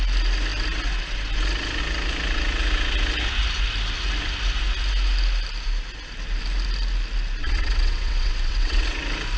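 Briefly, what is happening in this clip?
A racing kart's engine heard from the driver's seat.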